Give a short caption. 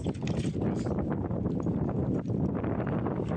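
Wind buffeting a phone microphone in a loud, continuous low rumble, with irregular crunching footsteps on a dirt road.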